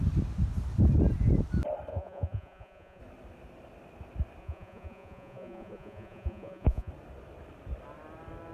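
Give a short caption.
Outdoor ambience with low rumbling wind on the microphone and scattered handling knocks.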